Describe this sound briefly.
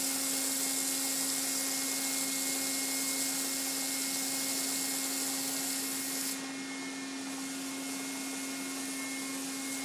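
Centrifugal finishing machine running: a steady machine hum under a loud, even hiss.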